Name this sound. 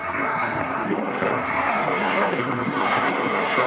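jet engine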